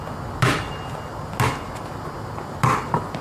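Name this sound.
rain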